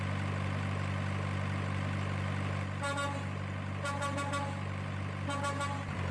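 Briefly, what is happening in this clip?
Truck engine running steadily.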